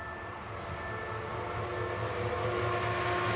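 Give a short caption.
Train approaching and passing close, growing steadily louder.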